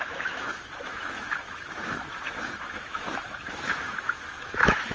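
Shallow water sloshing and splashing as hands and a wet landing net are worked in it, in small irregular splashes, with one louder splash near the end.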